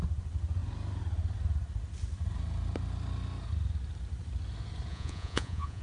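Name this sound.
cricket bat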